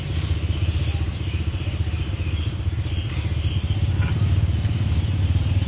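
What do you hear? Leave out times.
A small engine running steadily with a fast, even throb.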